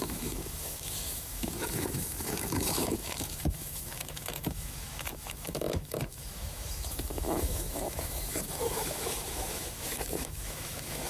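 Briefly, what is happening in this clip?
Rummaging in a tackle box on a holdall: scattered rustling and handling knocks, with a few sharp clicks of the box and its contents.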